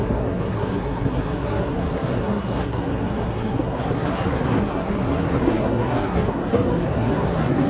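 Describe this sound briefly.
Ocean surf breaking and washing, heard through steady wind buffeting on the GoPro's microphone.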